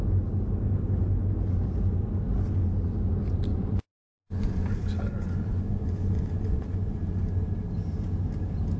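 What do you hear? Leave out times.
Car interior road and engine noise while driving slowly, a steady low rumble.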